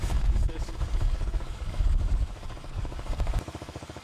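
Motorcycle engine running at low revs with a steady, even pulse. Heavy wind rumble on the microphone drops away sharply about three and a half seconds in.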